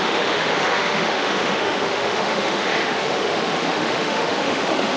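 Mountain stream rushing steadily over rocks, a small cascade of cold water pouring into a pool.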